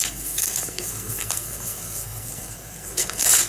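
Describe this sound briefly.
Cotton fabric and its clear plastic wrapping rustling and crinkling as a folded fabric piece is handled and opened out.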